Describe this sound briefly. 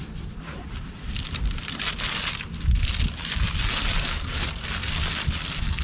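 Crackling, rustling noise of wind on the microphone and water lapping against an aluminium bass boat's hull.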